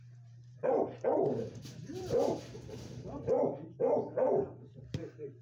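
A dog giving a string of short barks, about six over a few seconds, over a steady low hum.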